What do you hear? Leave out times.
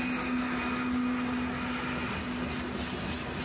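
Canadian Pacific diesel locomotive passing close by on a freight train.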